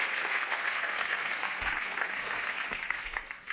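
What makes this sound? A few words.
audience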